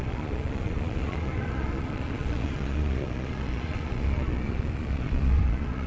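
Street ambience of passing road traffic: a steady wash of engine and tyre noise, with a deeper rumble swelling about five and a half seconds in.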